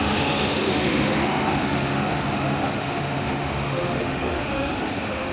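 Steady engine hum and road noise of a moving vehicle, heard from within it on the road.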